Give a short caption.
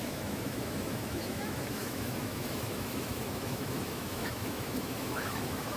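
Stream water rushing steadily over a rocky cascade, heard close up, with faint voices calling a couple of times.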